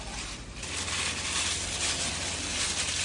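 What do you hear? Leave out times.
Hands in disposable plastic gloves rustling as they handle and press kimbap ingredients and roll the seaweed sheet on a wooden cutting board, with a few light taps.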